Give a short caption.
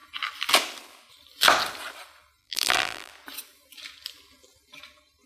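Chef's knife chopping through cabbage leaves onto a wooden cutting board: five sharp, irregularly spaced chops.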